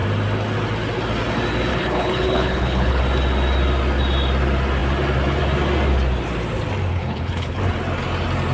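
Bus engine running, heard from inside the moving bus: a loud, steady low drone with road noise, whose deepest note drops away about six and a half seconds in as the engine's pitch changes. A thin high whine sounds faintly above it.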